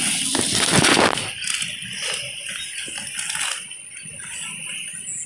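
Grass and dry stems rustling and crunching close to the microphone as a hand works through the vegetation. The rustle is loudest in the first second or so and cuts off sharply, then only faint scattered rustles follow.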